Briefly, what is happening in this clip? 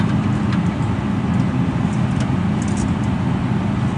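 Steady low machinery hum, with a few light clicks of pliers on the brass fittings of a refrigeration expansion valve.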